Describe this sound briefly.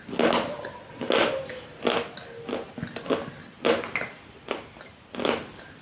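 A person biting and crunching a hard white cube of edible clay close to the microphone.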